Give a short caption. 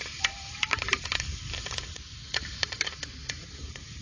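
Fenugreek seeds sizzling in hot oil with irregular sharp pops and crackles as they splutter, the sign that the seeds are done.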